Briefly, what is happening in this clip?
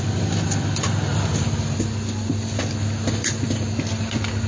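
Sharp, irregular metallic clicks and clinks of steel hand tools such as pliers being handled, over a steady low hum.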